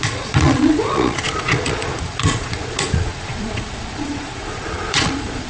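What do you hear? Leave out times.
Lock pick working the pin tumblers of a brass mortise cylinder under a tension wrench.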